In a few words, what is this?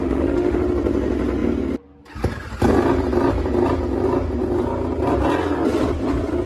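motorcycle engine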